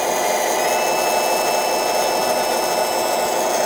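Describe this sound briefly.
RC Wedico Cat 966 model wheel loader running: a steady mechanical whirring and grinding from its drive and hydraulics, many tones at once, shifting slightly in pitch as it moves and works the bucket.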